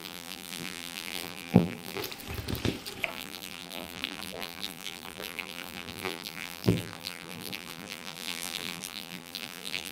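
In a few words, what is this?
plates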